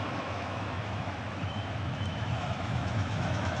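Steady crowd noise in a football stadium, an even din of the spectators, with a faint thin high whistle-like tone for about a second around the middle.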